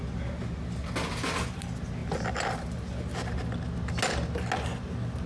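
Loose coins clinking as a hand picks through them in a plastic bin: several sharp clinks, the loudest about three and a half seconds in, over a steady low hum.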